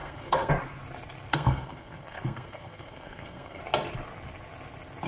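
A spoon stirring chopped carrots and spices in a pan, with a few sharp knocks of the spoon against the pan, over a faint sizzle of the curry cooking.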